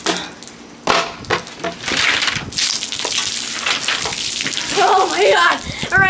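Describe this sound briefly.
A cola bottle with Mentos in it being shaken, its foaming soda fizzing out and splashing onto a plastic table in several separate gushes.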